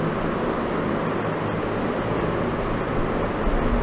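Steady hiss of background noise with no other clear sound, and a brief faint knock about three seconds in.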